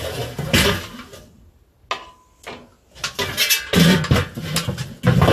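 Metal clanks and scrapes from the lid of a charcoal kettle grill and a metal pizza tray being handled, in a string of knocks and short scraping bursts.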